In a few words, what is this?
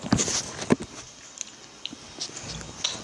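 handling noise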